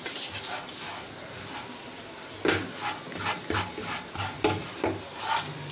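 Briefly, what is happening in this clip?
A hand sweeping and rubbing loose grains of rolled semolina (berkoukes) across a tabletop: a dry scraping rustle, broken by a few sharp knocks.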